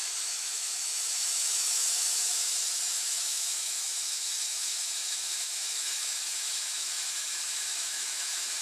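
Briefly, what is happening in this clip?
Steam hissing steadily from the LNER A3 Pacific steam locomotive Flying Scotsman.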